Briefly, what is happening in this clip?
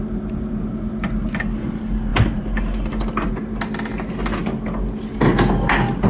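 Office multifunction copier making a copy. Scattered clicks and knocks come first.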